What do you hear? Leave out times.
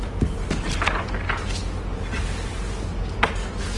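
Handling sounds at a desk: scattered knocks and clicks.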